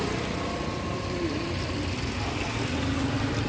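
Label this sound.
engine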